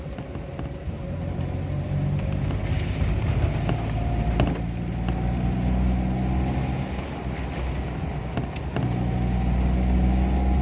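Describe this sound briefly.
Engine and road noise of a motor vehicle heard from inside the cabin on a wet road.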